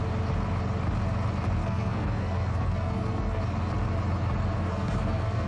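Fishing boat's engine running steadily: a constant low rumble.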